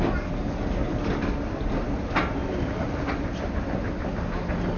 København, Denmark - Copenhagen station
Walking into the main Copenhagen station. Some trains are leaving. The station is globally quiet as a large part of commuters use bike into the city.